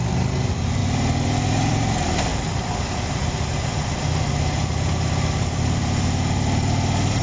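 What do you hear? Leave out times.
Motorcycle engine running while riding.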